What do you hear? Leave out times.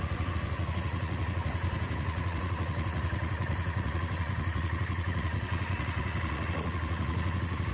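Honda VTR1000 Firestorm's 90-degree V-twin engine running.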